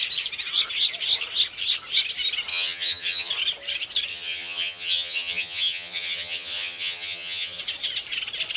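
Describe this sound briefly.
Many small birds chirping in a dense, continuous chorus of quick, high chirps.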